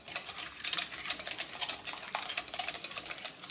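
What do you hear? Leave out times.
Hand stirring or whisking in a mixing bowl, the utensil clicking and scraping rapidly and irregularly against the bowl.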